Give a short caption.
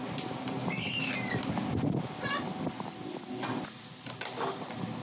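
Short, high-pitched animal calls.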